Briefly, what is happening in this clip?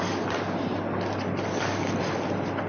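Printed paper sheets being handled and a page turned over: a few short rustles and taps.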